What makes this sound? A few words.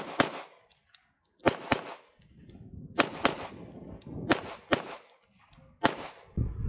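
pistol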